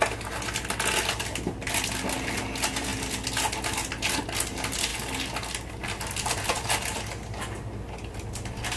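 Butter sizzling as it melts in a hot cast-iron skillet, a dense, steady run of small crackling pops.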